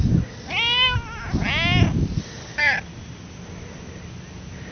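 Domestic cat meowing four times in quick succession, the last meow short.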